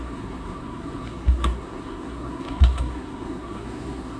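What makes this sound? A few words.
keyboard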